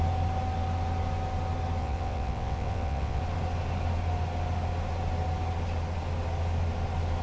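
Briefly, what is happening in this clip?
Scania CN94UB OmniCity bus's diesel engine running steadily under way, heard from inside the passenger saloon.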